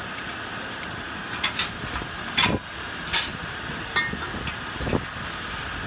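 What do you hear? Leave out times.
Irregular metallic clicks and clinks of a spanner turning and knocking on nuts and bolts of a steel frame, over a steady mechanical hum.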